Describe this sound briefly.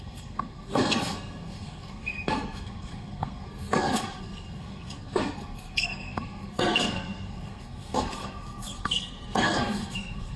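Tennis rally of groundstrokes.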